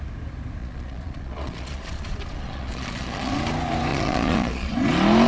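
Formula Offroad buggy's engine revving in surges as it climbs a steep dirt hill, its pitch rising and falling. The revving starts about two and a half seconds in and is loudest near the end, over a low rumble.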